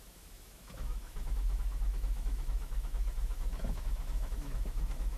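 Holden Captiva V6 engine being cranked by the starter motor, turning over with a fast pulsing rumble from about a second in but not catching. This is the fault being shown: it cranks but will not start.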